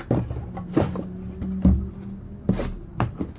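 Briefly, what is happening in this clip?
Cardboard trading-card boxes being picked up, shuffled and set down on a table.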